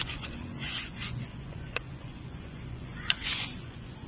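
Hands breaking and peeling open a ripe dragon fruit: a few small sharp cracks, then a short rustling tear about three and a half seconds in. A steady high insect trill runs underneath.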